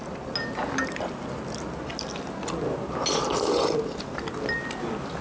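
Close-up mouth sounds of crab meat and shark fin soup being eaten: wet chewing and sipping with a few light clicks, and a louder wet burst about three seconds in.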